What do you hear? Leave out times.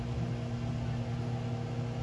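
Steady hum and rush of a kitchen range-hood exhaust fan running over a lit gas stove burner.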